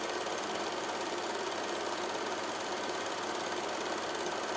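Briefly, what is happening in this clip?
A steady, unchanging motor-like hum made of several fixed tones.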